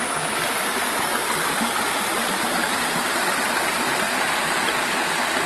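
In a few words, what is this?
stream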